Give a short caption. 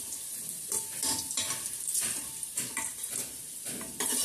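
Potato pieces sizzling in hot oil in a pressure cooker, with a steel spatula scraping and clinking against the pot and a steel plate as the lightly fried pieces are lifted out; many of the clinks ring briefly.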